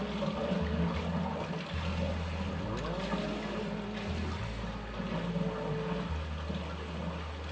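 Water running steadily, as from a tap or filling basin, with a continuous splashing hiss.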